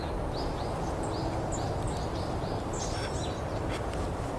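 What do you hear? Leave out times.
Small birds chirping in runs of short high notes over a steady faint outdoor background.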